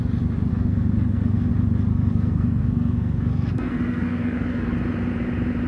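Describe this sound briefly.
A motor running steadily: a low, even hum with one constant tone.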